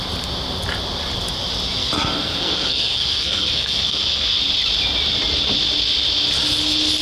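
Steady high-pitched chorus of insects in bushland, a continuous shrill buzz.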